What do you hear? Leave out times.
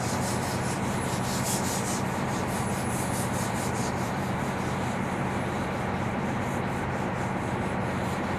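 Mount Washington Cog Railway steam train moving away down the mountain, a steady rough clatter and rush of the locomotive and its rack-and-pinion running gear.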